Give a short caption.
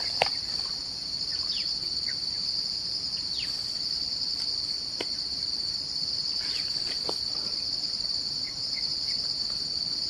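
Steady high-pitched drone of a forest insect chorus.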